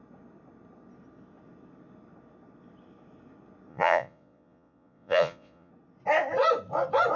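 A dog barking loudly: one bark about three and a half seconds in, another a second later, then a quick run of about four barks near the end. The barks come over a steady low hum.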